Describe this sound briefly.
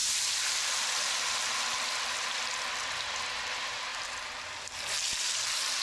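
Potato chips deep-frying in a pan of hot oil.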